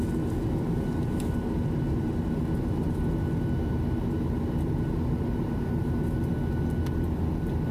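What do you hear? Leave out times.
Steady cabin noise of a Boeing 737 MAX 8 in flight, heard inside the cabin over the wing: the deep drone of its CFM LEAP-1B turbofans and rushing air, with a few faint steady tones humming through it.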